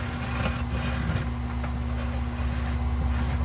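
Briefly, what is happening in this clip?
Pen scratching and rubbing as it is pressed along the lines of a printed paper pattern laid on a wooden cutting board, transferring the lettering onto the wood, over a steady low hum.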